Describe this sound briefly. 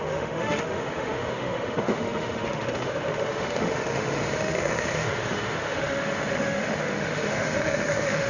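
Diesel engines of a JCB 3DX backhoe loader and a farm tractor running steadily while the backhoe loads soil into the tractor's trolley, with a few sharp knocks.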